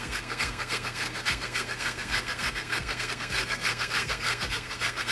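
Ginger being grated on a handheld stainless steel fine grater (microplane): a steady run of rhythmic rasping strokes.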